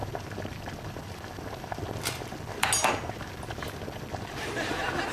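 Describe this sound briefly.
Pot of spaghetti boiling on the hob, a steady bubbling.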